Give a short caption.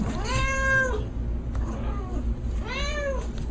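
A cat meowing repeatedly.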